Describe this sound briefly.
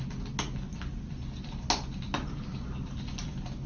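Blue-and-gold macaw cracking and crunching a peanut shell with its beak.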